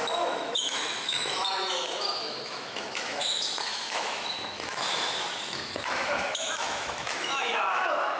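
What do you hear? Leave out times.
Badminton rally in a large echoing hall: repeated sharp racket strikes on the shuttlecock and players' footsteps on the wooden court, with people talking in the background.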